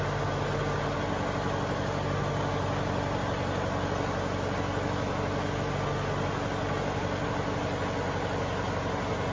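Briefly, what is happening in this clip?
Kubota M6040SU tractor's diesel engine running steadily under load as it pulls a disc harrow through a wet paddy field.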